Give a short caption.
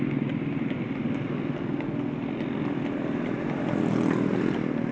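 Motorcycle engine running steadily at cruising speed, with road and wind noise. Faint clatter from a racing horse cart's hooves and wheels close alongside.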